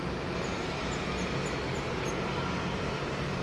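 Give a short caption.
Steady low mechanical drone with a constant hum from ship and shipyard machinery.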